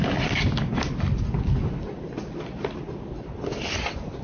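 Light rustling and small clicks of plastic-wrapped dog toys and treat bags being handled on a wooden table, busiest in the first two seconds, then quieter.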